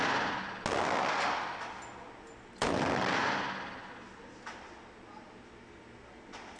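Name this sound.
revolver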